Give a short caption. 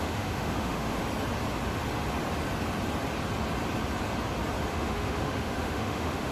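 Steady industrial din in a large steel workshop hall: continuous machinery and ventilation noise, even in level throughout, with no distinct impacts.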